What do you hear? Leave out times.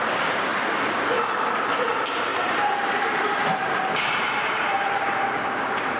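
Ice hockey play in a rink: sharp knocks of sticks and puck.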